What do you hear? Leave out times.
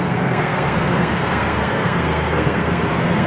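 Steady low rumble of vehicle noise.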